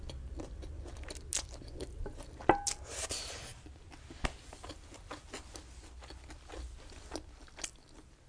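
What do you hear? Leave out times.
Close-miked chewing of a mouthful of chicken chowmein noodles. Short sharp clicks run through it, from a fork working on a metal tray.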